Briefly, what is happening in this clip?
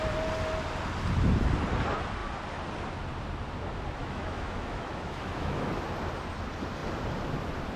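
Small sea waves breaking and washing up the sand.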